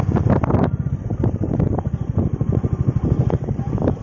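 Royal Enfield Classic 350's single-cylinder engine running steadily as the bike rides a rough dirt track, with scattered knocks and rattles over the bumps.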